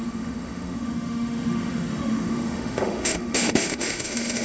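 A hand power tool working at a steel column's base plate, starting about three seconds in with a brief burst, then running harder with a rapid rattle until near the end, over a steady low hum.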